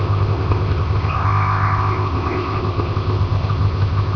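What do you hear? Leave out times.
Two-stroke 800 snowmobile engine with an aftermarket SLP exhaust pipe idling steadily.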